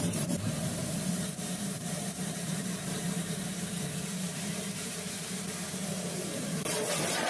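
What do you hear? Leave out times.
A power drill boring into a solid wooden block. After a nearly silent start with one short tap, it runs continuously.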